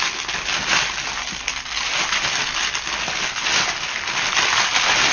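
Clear plastic bags around new towels crinkling and rustling as they are handled, a continuous dense crackle.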